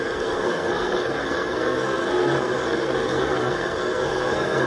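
Hand-cranked insulation tester (megger) being cranked, its generator and gearing giving a steady whir that wavers slightly in pitch. It is building the test voltage across a metal oxide varistor.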